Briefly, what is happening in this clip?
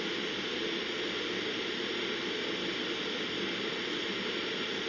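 Steady, unchanging rushing noise with a low hum, the fan and ventilation noise of a robotics lab; no distinct motor whine or clunk stands out.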